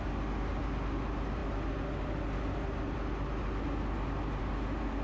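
KRDE diesel-electric railcar running: a loud, steady engine drone with train rumble, unbroken throughout.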